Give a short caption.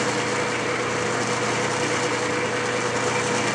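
Clausing metal lathe running steadily under power during Acme thread cutting: an even motor and gear-train hum with a steady whine.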